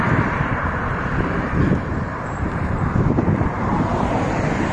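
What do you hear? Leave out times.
Road traffic on a multi-lane street: cars driving past.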